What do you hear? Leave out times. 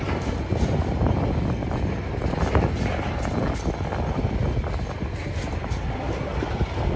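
Freight train container wagons rolling past at close range: a steady rumble of steel wheels on rail, with scattered sharp clacks.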